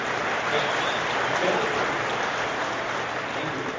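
Large audience applauding, a dense, steady clatter of many hands clapping.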